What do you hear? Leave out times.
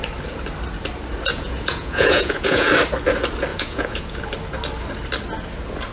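Close-miked eating sounds: braised meat torn off the bone by hand, with wet chewing, lip-smacking and slurping in irregular bursts.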